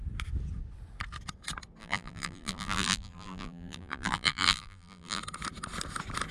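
Handling noise on a body-worn camera: cloth brushing and scraping against it, with many irregular clicks and taps, turning into a denser, steadier rustle about halfway through as the wearer walks.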